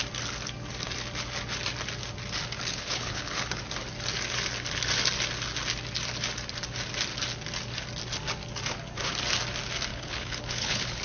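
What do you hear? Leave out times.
Thin disposable plastic gloves crinkling and rustling in irregular bursts as gloved hands stuff rice into fried tofu pockets, over a steady low hum.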